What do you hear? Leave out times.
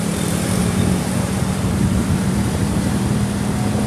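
A vehicle's engine humming steadily while driving along a town road, with wind buffeting the microphone.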